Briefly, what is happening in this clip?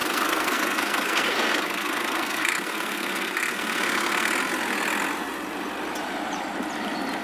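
Small electric motor and gearing of a DIY mini model tractor running steadily with a continuous whir.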